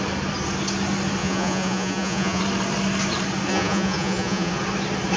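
C-130 Hercules transport aircraft flying overhead, its four turboprop engines making a steady drone with one held low tone.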